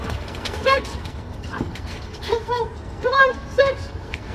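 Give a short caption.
A woman's high-pitched calls, not clear words: a few short ones.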